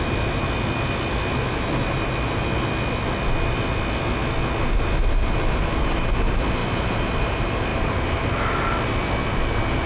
N Tejon St, Colorado Springs, CO, USA - Outdoor Patio of Wooglins Deli
Recorded in the patio area of Wooglin's Deli on a slightly windy day. The mechanical buzz of appliances, a car starting, and light traffic can be heard.